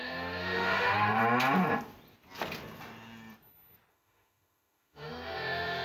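Cow mooing twice: a long low moo that rises in pitch, then a shorter, steadier moo about four and a half seconds in.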